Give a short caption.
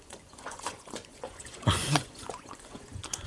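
Small waves lapping and trickling against an inflatable paddleboard in irregular little splashes.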